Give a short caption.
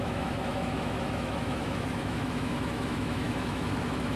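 The truck's 5.7 L V8 runs steadily, heard from underneath the vehicle.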